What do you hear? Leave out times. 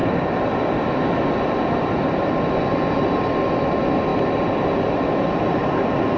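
Airbus A380's four turbofan engines (Engine Alliance GP7200s) running at taxi idle: a steady rush of jet noise with a thin, high whine held over it.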